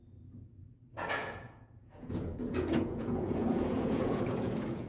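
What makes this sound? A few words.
elevator door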